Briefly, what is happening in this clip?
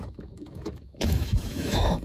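A man grunting and straining with effort while tugging at a stuck connector under a car's dashboard, amid rustling and scraping from his hands.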